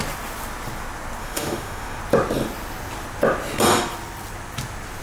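Kitchen knife knocking against a wooden cutting board as small cuts are made in the edges of a raw pork cutlet: a few sharp knocks, the three loudest coming close together between about two and three and a half seconds in.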